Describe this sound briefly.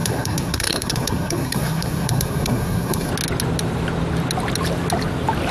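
A kayak on a flowing river.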